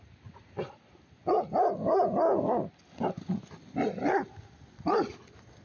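Large shepherd dogs barking: a quick run of loud barks about one and a half seconds in, then a few single barks.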